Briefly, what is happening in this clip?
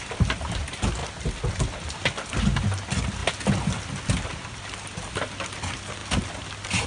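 Irregular light taps and low thumps, scattered and quiet, with no steady sound beneath them.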